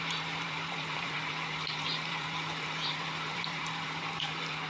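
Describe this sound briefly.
Wheat-flour batter fritters deep-frying in hot oil.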